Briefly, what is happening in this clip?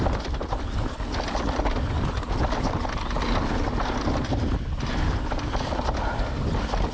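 Wind buffeting the microphone as a YT Decoy e-mountain bike rolls fast down a dirt singletrack, with the tyres rumbling over the ground.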